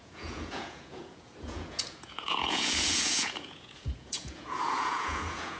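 A person drawing on a box-mod vape and blowing out the vapour: two long breathy exhales, the louder one about halfway through and a second near the end, each preceded by a sharp click.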